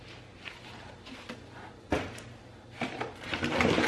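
Packaged craft items being set down and rummaged through in a cardboard box: a sharp knock about two seconds in, then rustling and bumping of packages and cardboard near the end.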